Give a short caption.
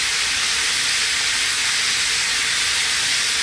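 Chicken and vegetable kebabs sizzling steadily on a hot flat griddle plate over a gas burner, as the marinade fries on the plate.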